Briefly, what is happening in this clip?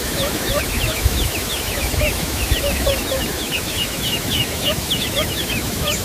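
Ducklings peeping.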